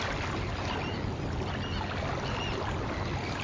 Unnamed Road, Gdańsk, Poland - Mewia Łacha 2
Mewia Łacha 2